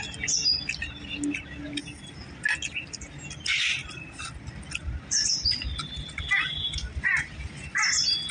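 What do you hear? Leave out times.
Birds calling.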